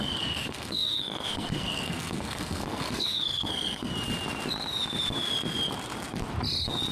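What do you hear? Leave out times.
Fireworks: a dense run of crackling, popping and bangs.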